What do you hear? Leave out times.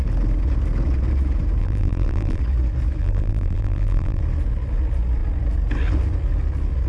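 Remote-controlled car driving over concrete, heard from a GoPro mounted on its body.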